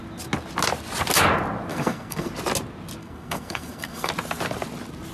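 Irregular knocks, clicks and a scraping rustle as things are handled and shifted around inside a dumpster. The loudest is a scrape about a second in.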